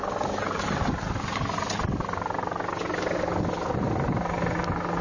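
A steady engine drone under a noisy rush, with a low steady hum settling in about halfway through.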